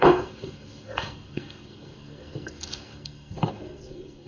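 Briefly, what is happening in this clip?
A few short, sharp knocks and clicks of kitchen things being handled and set down on a wooden worktop.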